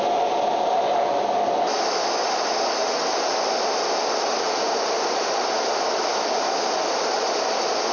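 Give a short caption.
Steady jet aircraft engine and airflow noise heard from inside the aircraft, with several high steady whines over the roar.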